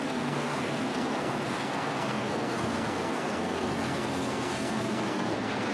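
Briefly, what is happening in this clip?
A field of IMCA Hobby Stock race cars running at speed on a dirt oval: several engines at once in a loud, steady roar, their pitches shifting as the cars go by.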